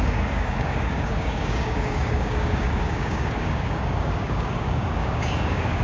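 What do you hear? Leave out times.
Steady road traffic rumble on a city street: an even, low noise of passing cars.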